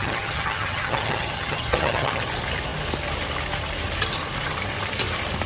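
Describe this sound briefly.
Chicken wings deep-frying in hot oil in a wok.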